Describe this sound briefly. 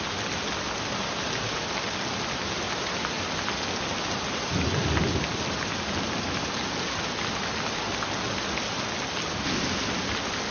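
Steady gentle rain falling.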